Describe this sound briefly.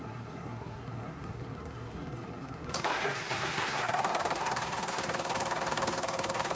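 GX218 drum wood chipper running steadily.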